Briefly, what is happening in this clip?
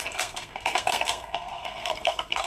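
Small plastic toy figures clicking and tapping quickly and irregularly against a plastic doll and playset, as a pet figure is tapped on the doll to act out a massage.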